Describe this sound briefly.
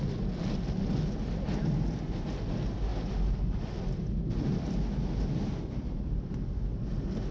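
Hurricane-force tropical cyclone wind and heavy rain lashing a car, a continuous loud rush of wind and rain.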